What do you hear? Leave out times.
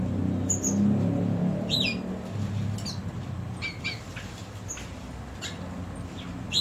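Caged songbirds chirping: short, sharp notes that sweep down in pitch, scattered throughout.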